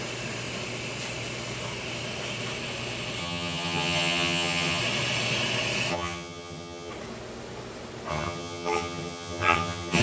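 Bose Wave Radio/CD (AWRC1G) speaker giving out FM inter-station static, a steady hiss with a low hum under it, as the tuner is stepped between stations. The hiss grows louder for a couple of seconds, then drops back, and two brief blips come near the end.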